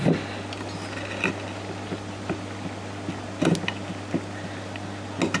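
Small knife clicking and scraping as it cuts a slot through a length of plastic line held against wooden decking: a few light clicks spread out, then a quick cluster of louder clicks near the end.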